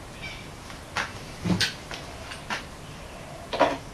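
Plastic packaging being handled on a wrapped bike part: a few faint, scattered clicks and crinkles, with a sharper click near the end.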